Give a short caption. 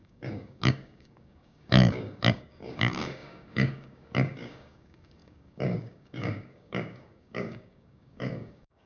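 Pigs grunting.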